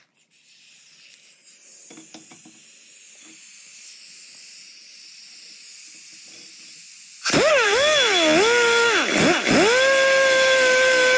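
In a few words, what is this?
die grinder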